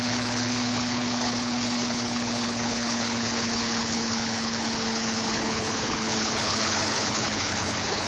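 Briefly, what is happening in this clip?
Engine running steadily under the vehicle carrying the camera, its hum sinking slowly in pitch over a rushing noise.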